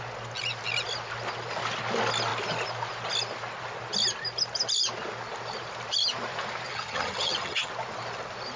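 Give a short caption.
Birds calling in many short calls over the steady wash of water lapping around moored boats.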